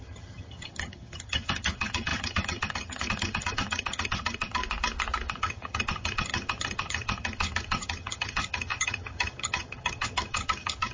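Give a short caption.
Compressed air forced into a Triumph Vitesse Mk2 brake caliper to blow out its seized pistons, escaping past a piston through a fierce leak in a fast, fluttering chatter of clicks.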